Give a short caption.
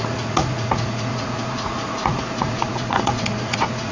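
Scattered, irregular sharp clicks from an iBook G3 clamshell laptop over a steady low hum.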